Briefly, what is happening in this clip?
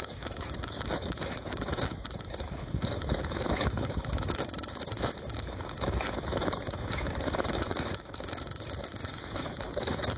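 Bicycle riding over a rough, grassy off-road trail.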